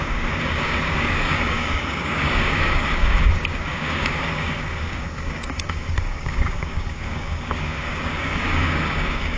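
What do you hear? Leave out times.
Wind rushing over the camera's microphone as a mountain bike descends a dirt trail at speed.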